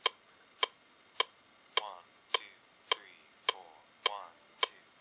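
Studio metronome click track ticking at a steady tempo, a little under two clicks a second, as a count-in before a bluegrass take.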